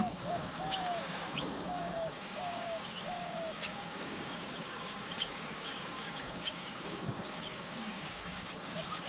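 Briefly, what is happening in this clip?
Steady high-pitched insect chorus.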